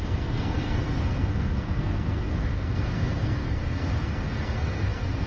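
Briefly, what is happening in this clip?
Steady low roar of a multi-jet gas burner firing under a large kabab pan. Short horn toots sound a few times over it.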